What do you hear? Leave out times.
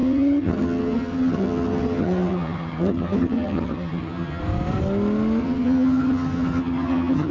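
Audi R8 V10 GT's 5.2-litre V10 engine at racing speed, its pitch climbing hard and dropping back again and again as it shifts up through the gears.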